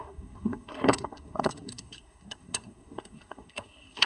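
Wrench clicking and clinking against the fuel filter housing nut on a Rochester Quadrajet carburetor: a string of irregular light metallic taps.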